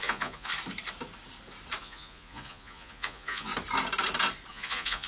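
Hands handling a plastic cable connector (the fuser electrode lead) inside a laser printer: scattered small clicks and rubbing of plastic, with a busier run of handling noise about four seconds in as it is pushed into place.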